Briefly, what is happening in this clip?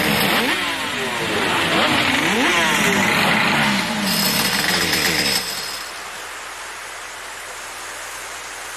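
Several racing motorcycle engines revving together on a starting grid, their pitches rising and falling over one another.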